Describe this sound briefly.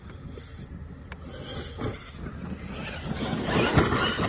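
Kyosho Mad Wagon 1/10 RC monster truck with a Castle 3200kv brushless motor on 3S running across dry grass and dirt, its motor and gear whine mixed with tyre and chassis noise.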